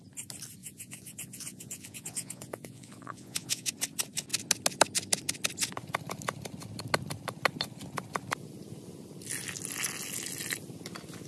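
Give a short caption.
Pestle pounding garlic and red chilies in a wooden mortar: runs of quick, rhythmic knocks with short pauses between them.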